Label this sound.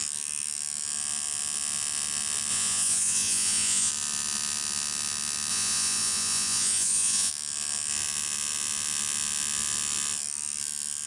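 tattoo machine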